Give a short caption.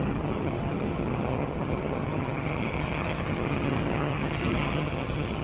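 Beach ambience.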